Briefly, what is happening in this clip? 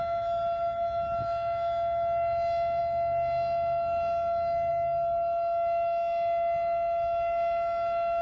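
A 1954 Federal Sign & Signal Model 7 warning siren sounding its full alert: a loud, low tone held steady at one pitch, with overtones.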